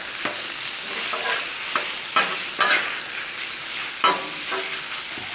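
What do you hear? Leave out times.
Diced chicken thighs sizzling on a hot Blackstone flat-top griddle while two metal spatulas scrape and clack against the steel cooktop as the meat is tossed with seasoning. A steady sizzle runs under a handful of sharp spatula clacks.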